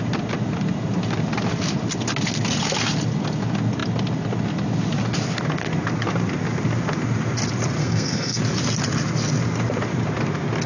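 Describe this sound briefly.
Ice coating a car's side window cracking and crumbling away as the glass is lowered.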